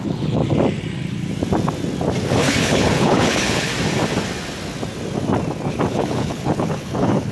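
Motorcycles idling and moving close by, with a broad swell of passing-vehicle noise about two and a half seconds in. A faint whine falls slowly in pitch behind it.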